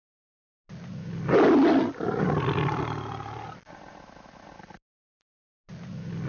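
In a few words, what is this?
big cat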